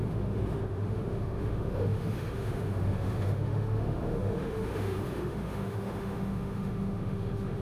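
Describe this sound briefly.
Twin Cummins diesel engines of a Meridian 441 with Zeus pod drives running at low speed while backing stern-in to a dock, a steady low hum.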